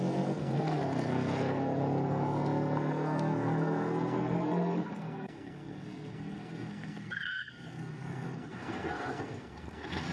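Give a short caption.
Subaru Impreza rally car's flat-four engine revving hard as it accelerates through the gears, its pitch climbing and dropping back at each gear change, with tyres skidding on the loose surface.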